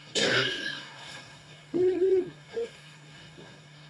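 A single cough about half a second in, followed around two seconds in by a short, low vocal sound, over a steady low hum.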